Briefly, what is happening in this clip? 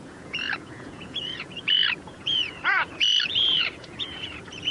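Long-tailed ducks calling in a flock: many short overlapping calls.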